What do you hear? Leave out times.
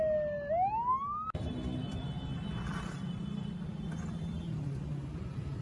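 Fire-rescue vehicle's siren wailing.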